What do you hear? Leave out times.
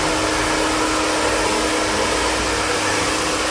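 Prife iTeraCare iTera-Pro terahertz blower running steadily: a hair-dryer-like fan rush with a steady low hum.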